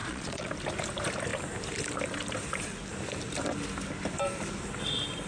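Oily hands rubbing and patting mustard oil over a raw goat carcass: irregular wet squelches and slaps with scattered small clicks.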